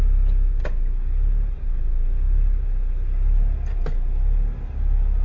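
Fiat Palio's engine running at low revs, heard from inside the cabin as the lowered car is eased out, with three sharp clicks or knocks, the loudest about three and a half seconds in.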